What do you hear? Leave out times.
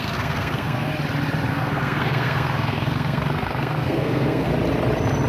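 Motor vehicle engine and street traffic, a steady low hum under an even rumble of road noise.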